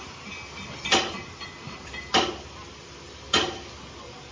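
Metal striking metal in a foundry: sharp clanks at an even pace, about one every second and a quarter, each ringing briefly, over a steady low hum.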